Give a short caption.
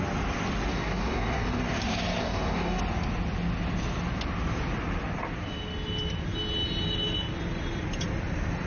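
Truck-repair yard noise.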